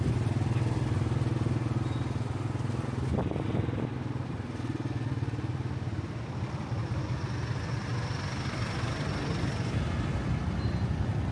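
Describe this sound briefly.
Steady engine and road noise of a moving vehicle in traffic.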